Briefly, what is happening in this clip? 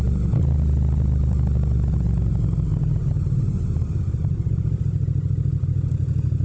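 Yamaha MT-07's parallel-twin engine heard from the rider's seat.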